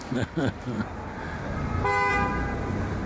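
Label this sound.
car horn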